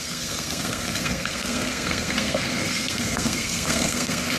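E-bike tyres crackling and crunching over gravel, with scattered sharp clicks over a steady hiss that slowly grows louder as the bike approaches. Under it runs a faint, steady low hum from the TQ-HPR50 mid-drive motor, picked up close to the motor: the motor is almost silent.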